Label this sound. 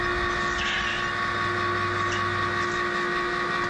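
irrigation pivot drive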